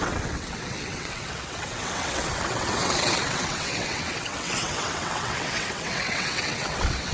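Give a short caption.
Wind buffeting the microphone, mixed with the hiss and scrape of skis sliding on packed snow during a run down a groomed slope. The rushing noise rises and falls in waves, with a few low rumbles from gusts.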